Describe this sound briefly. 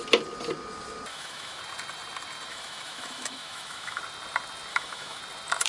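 Hex-key screwdriver working the cap-head screws on an aluminium equipment case: scattered small metallic clicks and taps.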